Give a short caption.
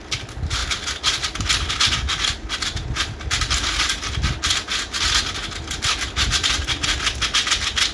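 3D-printed plastic 3x3 speed cubes, PLA and PETG, turned rapidly during a solve: a dense run of small plastic clicks and clacks as the layers snap round.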